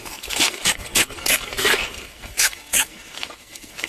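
Roasted chickpeas clicking and rattling against a metal bucket as monkeys grab handfuls and the bucket is handled: a quick, irregular series of sharp clicks.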